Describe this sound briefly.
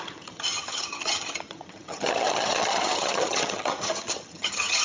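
Pita chips shaken out of a crinkly snack bag onto a plate: the bag rustling and hard chips clattering onto the plate in about eight bursts, with short pauses between them.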